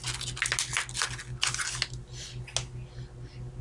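A foil tuna pouch being torn open and crinkled: a run of sharp rips and crackles over the first three seconds, then faint sniffing as the opened pouch is smelled near the end.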